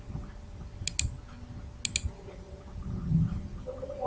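Two computer mouse clicks about a second apart, each a quick pair of sharp ticks, over faint background hiss.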